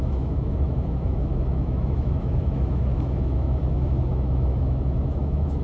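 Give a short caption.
Volvo B8L double-deck bus's Volvo D8K-350 diesel engine running steadily under way, with road rumble, heard from inside the bus.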